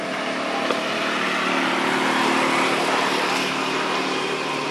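A motor engine going past, its hum swelling to a peak about halfway through and then fading.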